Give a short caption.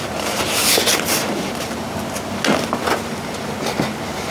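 Book pages rustling and being turned in a string of short, soft bursts.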